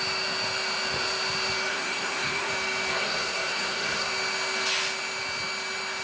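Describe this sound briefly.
Handheld electric air pump running steadily with a whine while inflating a vinyl inflatable pool.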